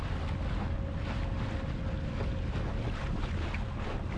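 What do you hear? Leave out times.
Small open dinghy under way on its outboard motor, the engine running steadily under the rush and slap of choppy water along the hull.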